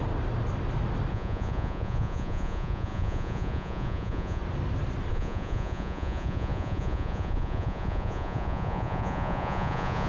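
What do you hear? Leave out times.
Car driving on city streets: a steady rumble of road and engine noise.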